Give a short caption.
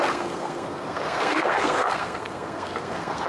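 Sprint kayak paddle strokes in the water.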